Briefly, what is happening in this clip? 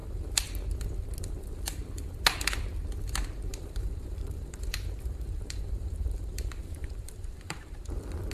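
Campfire burning, with irregular sharp crackles and pops from the burning wood and a few louder snaps over a steady low rumble.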